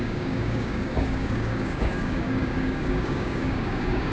Taoyuan Station, Taoyuan City - soundwalk
From the lobby to the station platform, Sony PCM D50 + Soundman OKM II